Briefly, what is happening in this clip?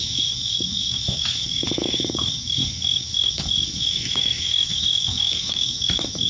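A steady, pulsing insect chorus of crickets or katydids with the soft, irregular hoofbeats of a Tennessee Walking Horse on dirt.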